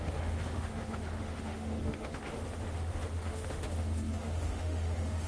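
A boat's engine running with a steady low drone, mixed with wind and water noise and some faint crackles.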